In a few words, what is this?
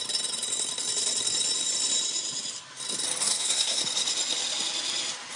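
power tool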